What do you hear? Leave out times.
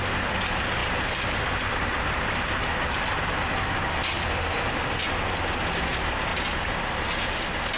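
Steady street traffic rumble.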